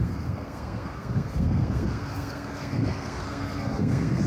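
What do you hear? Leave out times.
Wind buffeting the phone's microphone in irregular gusts, with a faint vehicle sound underneath.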